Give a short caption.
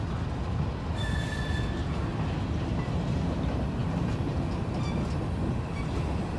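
Freight train hopper cars rolling slowly past, a steady low rumble of wheels on rail.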